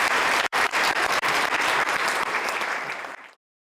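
Audience applauding, a dense, even clapping that fades out abruptly about three and a half seconds in.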